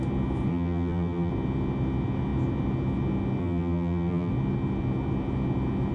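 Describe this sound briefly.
Cabin noise of a Boeing 737 MAX 8 in flight, heard at a window seat by the engine. Its CFM LEAP-1B turbofan gives a steady drone with rushing airflow and a few steady whining tones layered over it.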